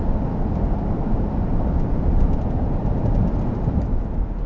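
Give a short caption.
Toyota 4Runner driving on a highway, heard from inside the cabin: a steady drone of engine and tyre noise with a low hum.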